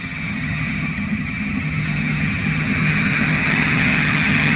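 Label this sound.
wind noise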